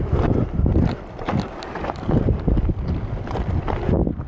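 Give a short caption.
Mountain bike descending a rough dirt trail: tyres rumbling and crunching over stones, the bike clattering over bumps.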